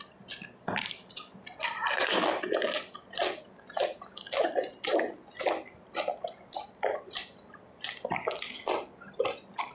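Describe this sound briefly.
Close-miked eating of pani puri: crisp hollow puri shells crunching and cracking between the teeth, with wet chewing. Several longer wet, watery stretches come from the spiced water in the filled shells.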